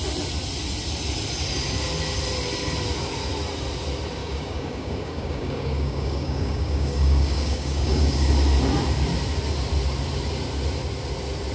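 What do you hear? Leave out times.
Electric commuter train running in a subway tunnel, heard from inside the car: steady wheel and track rumble with a faint motor whine.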